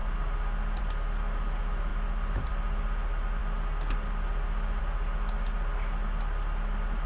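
Computer mouse clicks, about nine sharp ones spread irregularly, over a steady low electrical hum.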